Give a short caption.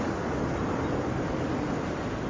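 Ocean surf.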